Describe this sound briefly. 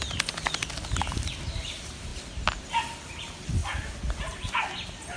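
Small birds chirping and calling again and again.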